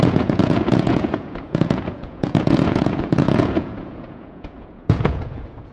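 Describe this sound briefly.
Aerial fireworks display.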